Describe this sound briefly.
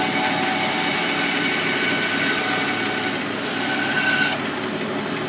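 Band saw running and cutting slots into a plywood board.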